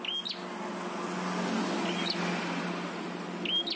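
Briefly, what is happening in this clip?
Prinias (prenjak) calling back and forth, a caged bird answering a wild one in a territorial call duel.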